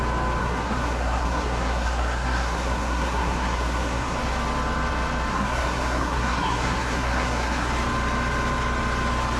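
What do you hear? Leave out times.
UTB Universal U650 tractor's four-cylinder diesel engine running steadily under load while pulling a planter, heard from inside the cab.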